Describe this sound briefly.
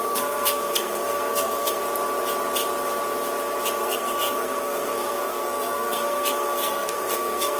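Freshly sharpened White #1 carbon-steel yanagiba slicing slowly through a hanging paper towel: a faint, fine crackling scratch as the edge parts the paper fibres, over a steady electrical hum.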